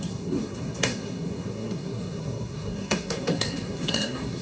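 Chopsticks and utensils clinking and tapping against ceramic bowls and dishes: one tap about a second in, then a cluster of clinks from about three to four and a half seconds in, a couple ringing briefly. A low steady hum runs underneath.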